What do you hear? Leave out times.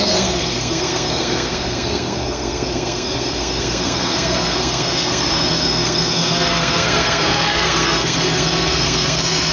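X525 quadcopter's electric motors and carbon fibre propellers running steadily in flight, a buzzing drone with a high whine.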